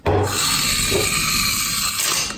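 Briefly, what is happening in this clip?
Aerosol can of shaving foam hissing as it sprays foam onto slime. It comes in bursts.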